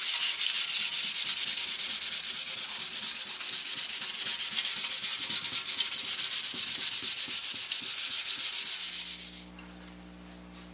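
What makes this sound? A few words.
sanding and spray painting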